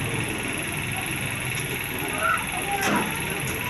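Pen writing on a notebook page, faint strokes over a steady low background hum, with a brief sharp tap about two and a half seconds in.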